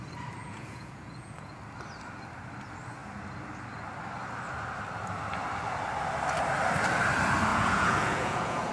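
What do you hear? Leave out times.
A car passing by.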